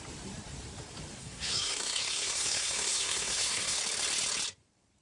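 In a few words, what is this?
impact wrench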